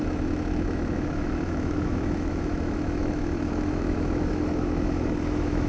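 2008 Yamaha TW200's single-cylinder four-stroke engine running at a steady cruising speed. Its hum holds one pitch over a loud rumble of wind and road noise.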